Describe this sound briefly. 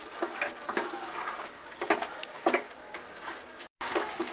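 Spatula scraping and knocking against the pan while chicken and kidney beans are stirred together, a string of soft irregular clicks and scrapes.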